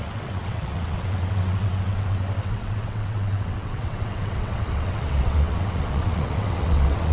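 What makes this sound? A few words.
truck engine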